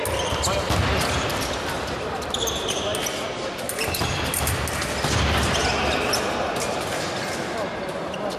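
Fencing bout: fencers' footwork on a sports-hall floor, with sharp clicks, knocks and shoe squeaks. About five seconds in there is a loud burst with heavy stamps as an attack lands.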